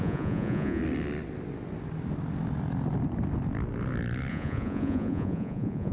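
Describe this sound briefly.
Motocross bike engine revving hard while racing on a dirt track. Its pitch climbs repeatedly and drops back with each gear change and throttle chop.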